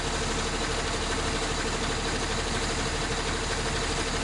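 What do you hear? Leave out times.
A motor running steadily: a constant hum with a held mid-pitched tone over a low rumble.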